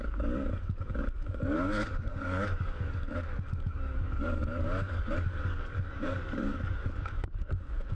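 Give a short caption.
Dirt bike engine revving up and down over and over as it is ridden hard along a rough snow trail, with frequent knocks and rattles.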